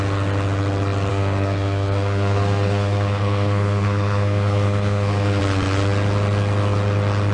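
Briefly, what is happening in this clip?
Propeller aeroplane engine droning steadily in flight, a low hum with a slight waver in pitch.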